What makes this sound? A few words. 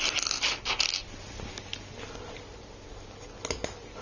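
lego pieces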